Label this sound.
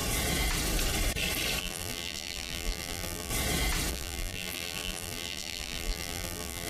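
watering can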